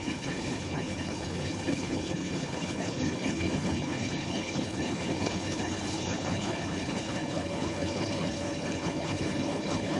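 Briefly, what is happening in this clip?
A train running along the track, heard from inside.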